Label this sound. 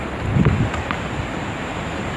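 tennis racket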